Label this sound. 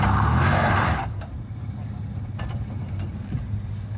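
SUV engine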